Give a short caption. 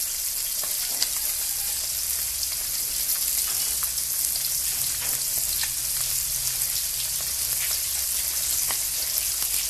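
Pieces of spice-coated kalla fish shallow-frying in hot oil in a kadai, with a steady sizzle.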